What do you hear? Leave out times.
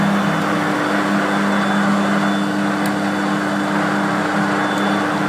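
Large engine lathe (1350 mm swing) running.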